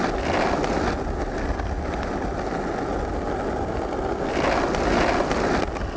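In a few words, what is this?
skateboard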